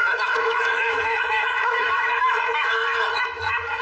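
A group of men laughing at once, a continuous loud burst of overlapping laughter.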